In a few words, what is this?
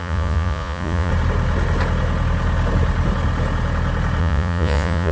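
combine harvester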